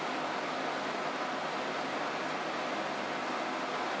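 Brick-making machinery running with a loud, steady, even mechanical din.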